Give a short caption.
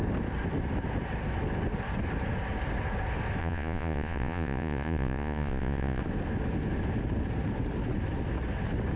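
Steady rush of wind and road noise on a GoPro riding on a racing bicycle at speed, with a faint steady whir from the bike underneath.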